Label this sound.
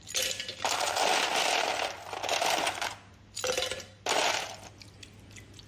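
ice cubes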